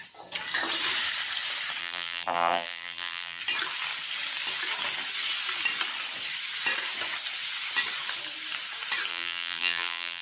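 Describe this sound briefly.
Chopped duck stir-fried in a wok with garlic and ginger.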